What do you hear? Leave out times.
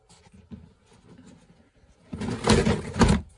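Handling noise from a handheld phone camera being carried through rooms: scattered soft knocks and brushing.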